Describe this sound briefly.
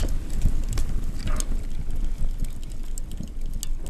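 Wood fire crackling and popping in a tent stove, with scattered sharp snaps over a low steady rumble, and a few brief hisses.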